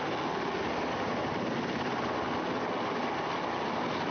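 Sikorsky S-70 Black Hawk helicopter running, its rotor and turbine noise loud and steady.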